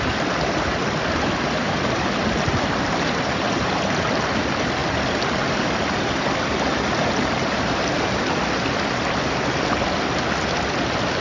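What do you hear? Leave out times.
A shallow, clear stream babbling over and between stones: a steady rush of running water with small riffles.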